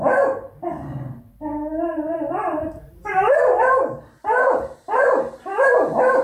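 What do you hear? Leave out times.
Dog barking over and over in quick volleys of three to five barks.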